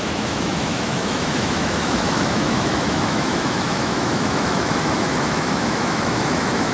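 Sea surf breaking continuously on a sandy beach, in waves about 1.2 to 1.5 metres high: a steady, even rush of breaking water with no single crash standing out.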